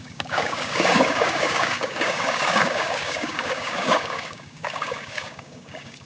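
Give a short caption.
Hands splashing and sloshing through shallow muddy water, in bursts with short pauses.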